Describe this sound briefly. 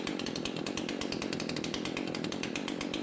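Echo CS-590 chainsaw's two-stroke engine idling steadily while its low-speed carburetor screw is adjusted.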